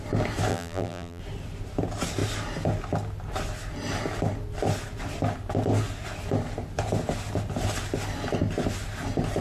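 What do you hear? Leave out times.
Hands kneading pestiño dough in a plastic bowl: an irregular run of soft squishes, rubs and light taps as the flour mixture is pressed and worked together into a paste.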